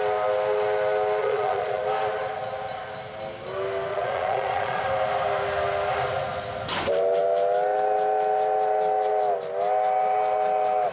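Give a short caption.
Victorian Railways short-bell five-chime steam whistle on an R class locomotive, sounding long blasts of one steady chord. Several recordings are joined by sudden cuts, and the chord sags briefly in pitch a couple of times.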